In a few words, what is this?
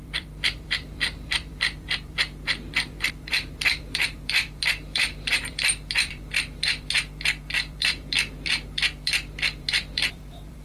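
adjustable wrench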